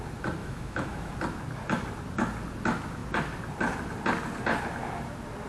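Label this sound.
ticking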